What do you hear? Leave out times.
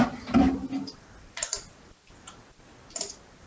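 Scattered clicks and small knocks picked up on video-call participants' microphones.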